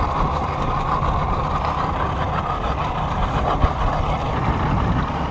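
Mercury outboard motor idling on a small fishing boat: a steady low rumble.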